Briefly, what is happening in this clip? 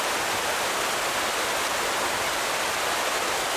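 A dense mass of striped catfish (tra) thrashing at the pond surface in a feeding frenzy as pellet feed is thrown in: a steady, unbroken hiss of countless splashes.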